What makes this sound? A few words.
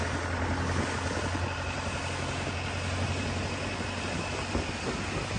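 boat engine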